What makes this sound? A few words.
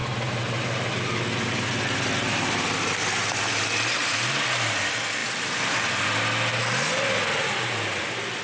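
truck engine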